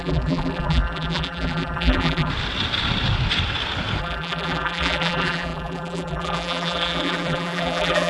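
Inline skate wheels rolling over street asphalt with a continuous rough rumble, and wind buffeting the microphone of a moving skater. A pitched sound with a few steady tones comes in near the end.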